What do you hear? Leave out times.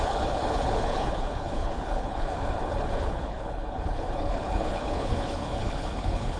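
Car driving along: steady engine and road noise with a low rumble.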